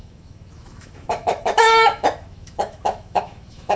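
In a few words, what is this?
chicken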